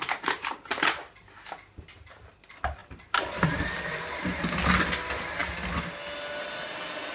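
Paper flour bag rustling as flour is poured, then an electric hand mixer switched on suddenly about three and a half seconds in and running steadily, its beaters churning the flour into a stiff dough, heavier at first and then more even.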